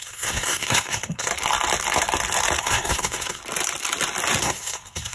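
A strip of small plastic bags holding resin diamond-painting drills crinkling as it is unfolded and handled, with many small sharp clicks. It stops abruptly near the end.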